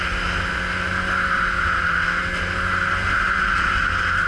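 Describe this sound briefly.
Snowmobile engine running steadily under way, heard from on board, its pitch wavering slightly up and down as the sled crosses the snow.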